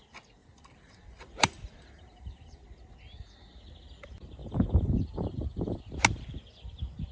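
Two crisp strikes of a sand wedge on a golf ball off fairway turf, sharp clicks about four and a half seconds apart, with a low rumble between them.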